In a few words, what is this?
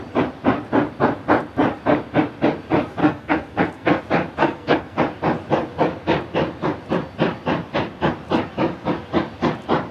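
steam locomotive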